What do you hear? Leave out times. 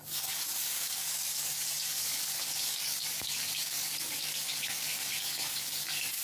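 Turmeric-and-salt-coated koi fish (climbing perch) sliding into hot mustard oil in a wok.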